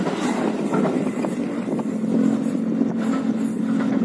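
JR 205 series electric commuter train passing close by, its rear cars running over the rails and then moving away. A steady low hum comes in about one and a half seconds in.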